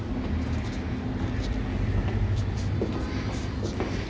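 A steady low rumble, with a few faint footfalls as someone climbs stairs.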